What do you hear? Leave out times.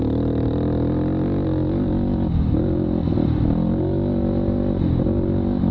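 Polaris Predator 500 sport quad's single-cylinder four-stroke engine under way.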